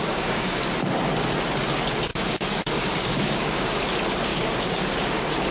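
Steady rain-like hiss that drops out for an instant three times around the middle, with a short low thud about half a second in.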